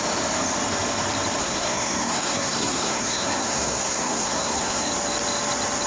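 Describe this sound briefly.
Steady high-pitched insect chorus.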